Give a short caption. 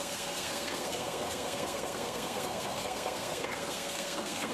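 Sinmag SM 330 bun divider rounder running with a steady mechanical hum, broken by a few sharp knocks and clunks as its lever, pressing head and dough plate are worked.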